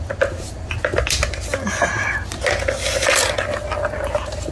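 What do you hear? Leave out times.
Puppies pawing and mouthing a plastic ball-track tower toy: scattered clicks and knocks of plastic.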